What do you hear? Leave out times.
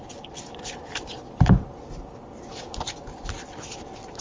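Donruss baseball cards being thumbed through one at a time: a quiet, rapid run of papery flicks as each card slides off the stack.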